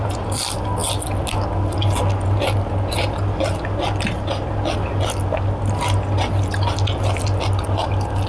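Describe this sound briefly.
Close-miked chewing of a hand-mixed mouthful of rice and curry: many small irregular wet clicks and crackles of the mouth, with the fingers working the rice. A low steady hum runs underneath.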